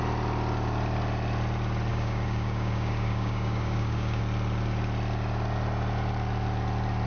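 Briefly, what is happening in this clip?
John Deere ride-on lawnmower engine running steadily at idle, heard up close.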